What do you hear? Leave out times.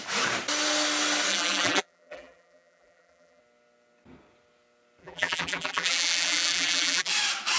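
Cordless drill/driver running in three long runs with pauses between, drilling and driving screws into plywood.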